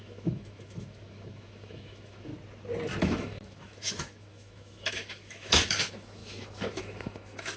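Handling noise at a wooden workbench: a laptop motherboard and small tools being picked up, moved and set down, giving a scatter of short knocks, taps and rustles, busiest from about two and a half seconds in, the loudest about five and a half seconds in. A steady low hum runs underneath.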